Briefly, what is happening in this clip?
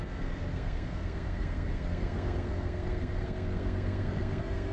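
A motorbike's engine running steadily at road speed, its note drifting a little up and down with the throttle, under a heavy low rumble of wind and road noise.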